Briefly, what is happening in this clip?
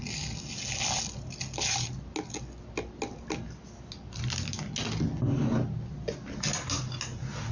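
Scattered clicks, light clinks and rustling of tableware and food being handled at a table.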